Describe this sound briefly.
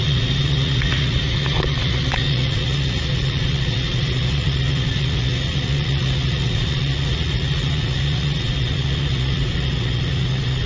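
Steady drone of a small helicopter's engine and rotor heard from inside the cabin.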